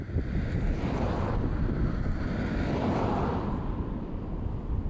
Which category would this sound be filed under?
Sound effects > Vehicles